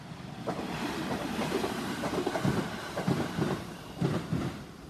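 A JR Central limited express train passes over the level crossing, rushing past for about five seconds with a run of heavy wheel clacks over the rail joints, many coming in pairs. The crossing's warning bell rings in a steady repeating beat at the start and again as the train's noise dies away near the end.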